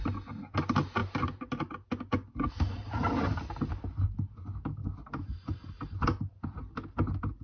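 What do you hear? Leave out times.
Hand screwdriver tightening the face-mask screws on a Schutt F7 football helmet: scattered irregular clicks and knocks of the tool and hands against the plastic shell and hardware, over a low steady hum.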